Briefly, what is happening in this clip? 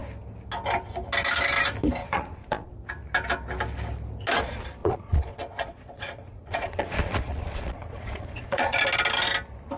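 Socket ratchet clicking in short runs as bolts are loosened, with scattered sharp metal clinks of tools and fasteners.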